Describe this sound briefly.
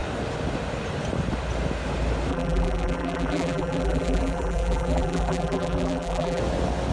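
Engine and road noise of a vehicle driving in city traffic, heard from on board: a steady low rumble.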